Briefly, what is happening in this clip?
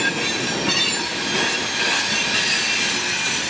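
Freight train of open-top coal hopper cars rolling past, with a steady rumble of steel wheels on rail and continuous high-pitched wheel squeal.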